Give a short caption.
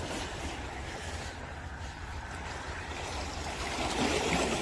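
Steady rushing of sea and wind over a rock seawall, with wind rumbling on the microphone.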